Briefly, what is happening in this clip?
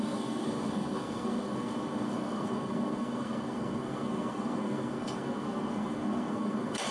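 Inside a standing electric train's cab: the steady hum of its onboard electrical equipment, broken by a few sharp clicks and knocks.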